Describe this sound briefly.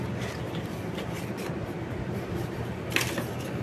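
A cardboard tuck box being opened and a small deck of thin paper cards slid out by hand: quiet rustling and scraping.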